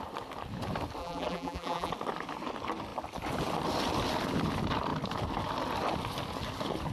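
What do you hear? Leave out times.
Wind buffeting the microphone of a handlebar-mounted camera on a mountain bike riding down a rocky trail, over tyres crunching on loose stones and many small rattles and knocks from the bike.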